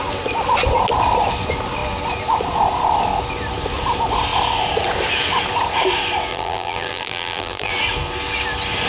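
Birds calling and chattering repeatedly in the bush, with three sharp clicks: one about a second in and two more close together near the end.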